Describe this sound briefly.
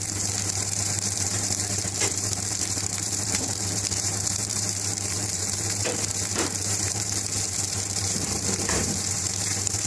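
Cooked pilau rice frying in oil in a frying pan, sizzling steadily as it is stirred through with a metal spoon, which clinks against the pan a few times. A steady low hum runs underneath.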